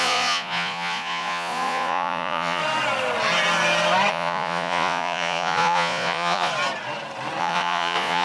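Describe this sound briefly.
Small petrol engines of several 1:5 scale radio-controlled rally cars revving up and down as they race, the pitch rising and falling constantly.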